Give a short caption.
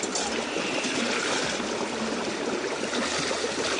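Shallow stream running steadily over stones, with water splashing and pouring as potatoes and herbs are rinsed in a metal bowl at its edge. A few sharp knocks stand out.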